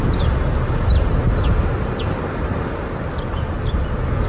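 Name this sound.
car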